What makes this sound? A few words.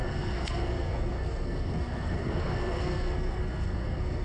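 boat engine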